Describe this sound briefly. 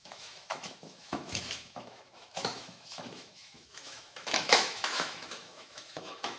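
Cardboard box being opened and handled.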